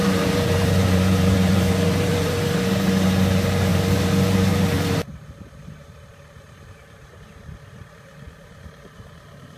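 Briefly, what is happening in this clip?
Kubota crawler combine harvester's diesel engine running hard.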